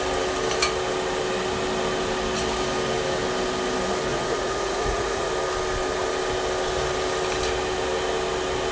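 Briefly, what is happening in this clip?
Metal spinning machine running steadily as its forming rollers press a spinning aluminium blank over the mandrel into a pot: an even whirring hum with a constant tone. A few short, sharp clicks sound now and then.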